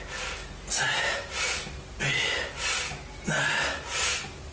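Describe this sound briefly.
A man's hard, rhythmic breathing from exertion during a set of inverted rows under a table.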